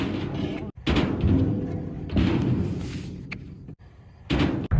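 Scooter slamming onto a steel quarter-pipe ramp and concrete: four sharp bangs, each followed by wheel rolling noise that fades, some cut off abruptly.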